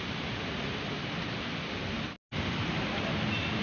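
Steady rain falling on a pond, an even hiss that drops out for a moment a little over halfway through.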